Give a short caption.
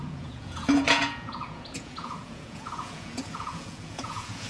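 Metal spatula stirring and scraping drumstick flowers and green peas around a metal karai over a wood fire.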